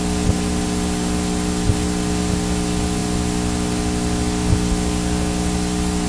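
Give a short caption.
Steady low electrical hum, with a handful of faint short knocks scattered through.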